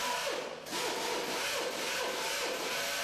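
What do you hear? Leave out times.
Handheld electric grinder working a stone slab: a steady motor whine under loud grinding noise, the motor's pitch dipping again and again as the tool is pressed onto the stone.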